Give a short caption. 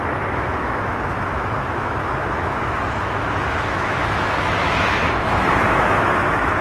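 Road traffic ambience.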